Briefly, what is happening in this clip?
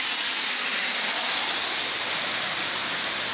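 Steady rain falling on pavement and trees, an even hiss with a few faint drip ticks.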